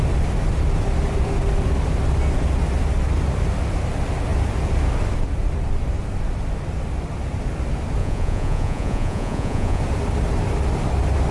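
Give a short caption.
Loud, steady wind noise: a low rumble buffeting the microphone under a rushing hiss.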